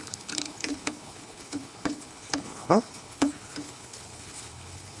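A series of sharp clicks and knocks as a rock of ore is handled against the drop saw's table and guard, the loudest with a short rising squeak about three seconds in. A faint low hum comes in near the end.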